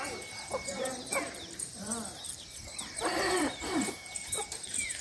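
Several short animal calls, the loudest and longest about three seconds in.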